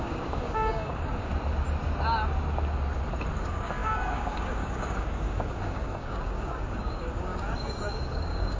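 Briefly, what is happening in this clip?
City street traffic noise.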